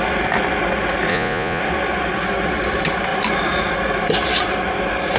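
A steady hiss with a few light clicks and taps of small objects being handled, and one sharp knock a little past the middle as a metal tumbler and gear are moved about.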